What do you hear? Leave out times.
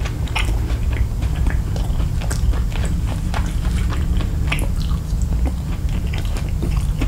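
Close-miked chewing and mouth sounds of a person eating cooked vegetables and chicken, with irregular small clicks as a wooden fork picks at a plate, over a steady low hum.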